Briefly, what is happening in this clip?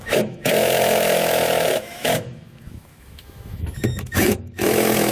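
Cordless drill driving self-tapping screws through an actuator's mounting holes into a metal floor panel. The motor runs in separate short bursts.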